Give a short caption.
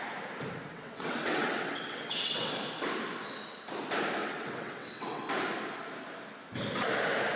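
Squash rally.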